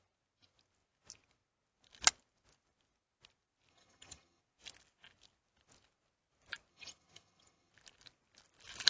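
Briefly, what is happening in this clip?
A soaked, mushy bar of soap squeezed and torn apart by hand, giving irregular wet crackling and squishing bursts.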